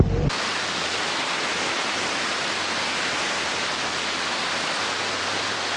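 Steady rushing hiss of wind and water from a speedboat running fast across a lake, cutting in suddenly about half a second in.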